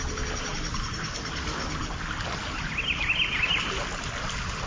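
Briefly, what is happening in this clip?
River water running in a strong current past a kayak.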